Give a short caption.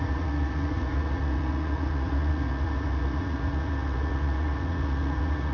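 Steady mechanical hum of workshop machinery.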